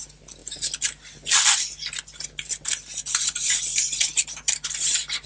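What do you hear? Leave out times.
Accordion-pleated paper being pressed and handled: dry rustling and crackling of the folded pleats.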